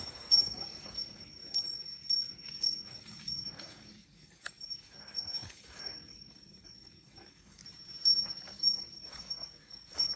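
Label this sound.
tinkling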